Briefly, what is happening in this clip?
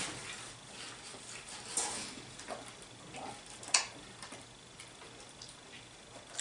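Two people eating hamburgers fast: quiet chewing and mouth clicks.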